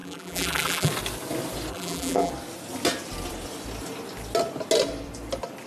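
Cooked pasta drained: hot water rushes out of the pot through a strainer for about two seconds, then cookware clanks sharply four times.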